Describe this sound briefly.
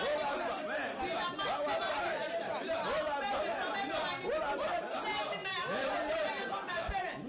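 Several voices praying aloud at once, overlapping without a break.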